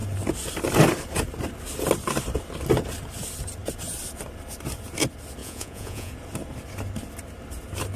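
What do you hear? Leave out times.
Irregular scraping, clicking and knocking of plastic as a cabin air filter is pushed into its housing behind the dashboard and the surrounding plastic parts are worked by hand.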